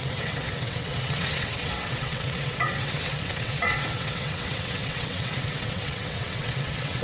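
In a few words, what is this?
frying food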